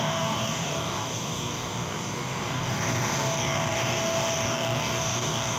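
Electric hair clippers buzzing steadily while cutting hair, a little louder from about three seconds in.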